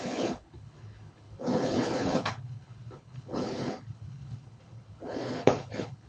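Green yarn being drawn through a woven sack strip with a long eye needle as a mat edge is bound, giving four short rasping swishes. A sharp click comes during the last one.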